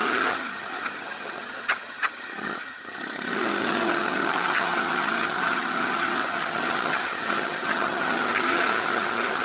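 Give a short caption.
Enduro motorcycle engine heard from an onboard camera on the bike, ridden hard: the pitch climbs and falls back again and again as it accelerates, shifts up and shuts off for corners. Occasional sharp knocks cut through it.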